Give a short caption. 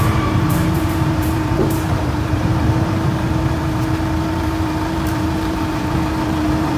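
Van engine idling in a steady hum, with a few light clicks over it.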